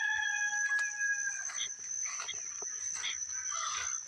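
A rooster crowing once, one long held call that tails off about one and a half seconds in, over a steady high-pitched drone.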